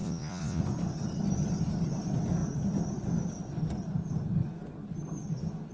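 Low, uneven shuffling and handling noise of people moving and getting to their feet in a lecture room, with a faint high whine running through the first half.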